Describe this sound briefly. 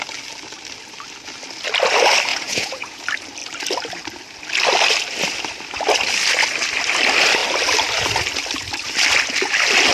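Hands digging through wet mud and water-plant roots in shallow water, with squelching and splashing that comes in uneven bursts.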